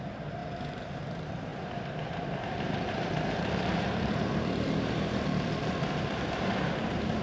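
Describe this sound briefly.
Quarter midget race car engines, small single-cylinder motors, buzzing as the cars lap an indoor dirt oval, the sound swelling and easing as they pass, with echo from the hall.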